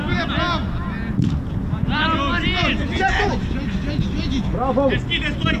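Voices shouting and calling out across a football pitch during play, with sharp thuds of a football being kicked: the loudest about one and a half seconds in, another near the end.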